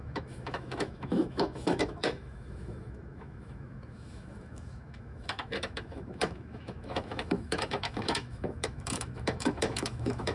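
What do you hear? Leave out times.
Scattered metallic clicks and clinks of a new hood hinge and its bolts being handled and fitted by hand on a Ford Mustang's hinge mount.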